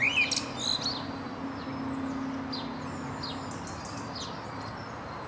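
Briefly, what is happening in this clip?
Male common blackbird singing.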